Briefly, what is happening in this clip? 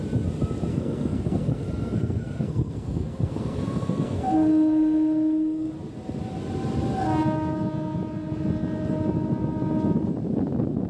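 MEMU passenger train running on the rails with a steady rumble and a faint rising whine as it gathers speed.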